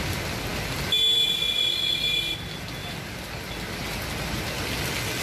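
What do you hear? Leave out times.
Steady wash of rain and floodwater with traffic on a waterlogged street.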